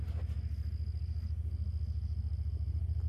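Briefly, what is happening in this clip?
Vehicle engine running nearby at low revs as it is turned around: a steady low rumble with an even pulse.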